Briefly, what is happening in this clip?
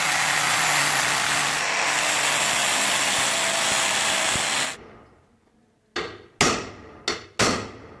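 A few knocks of the metal pan being handled.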